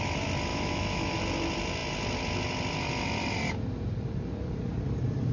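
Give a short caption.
Mini electric air compressor running steadily, its motor and piston making a continuous buzzing drone as it pumps up a bicycle tyre.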